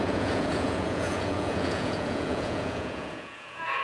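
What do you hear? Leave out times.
A freight train rolling past.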